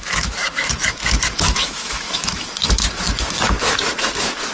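Irregular wet clicks, taps and light rustles of whitefish being handled and cut by hand.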